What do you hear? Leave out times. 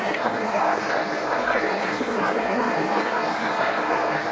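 Crowd of many people talking over one another in a continuous dense babble of voices.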